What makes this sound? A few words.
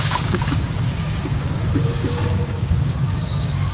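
splashing water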